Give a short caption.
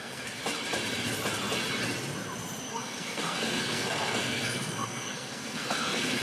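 Long-distance passenger coaches rolling past at close range, their wheels clattering over rail joints with irregular clicks and a faint high squeal now and then.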